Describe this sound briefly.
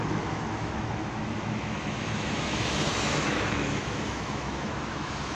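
Road traffic on a city street: a steady wash of engine and tyre noise.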